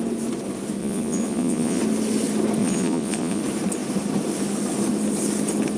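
Car driving slowly along a wet dirt track, heard from inside the cabin: a steady low engine and road hum with scattered light ticks.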